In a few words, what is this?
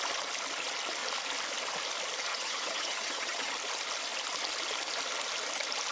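bird, stream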